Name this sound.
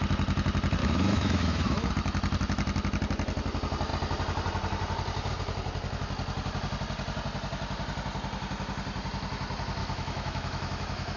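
motorcycle exhaust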